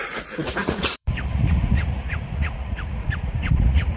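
A run of short, high calls, each sliding down in pitch, about three a second, over a low rumbling noise. The sound cuts out briefly about a second in.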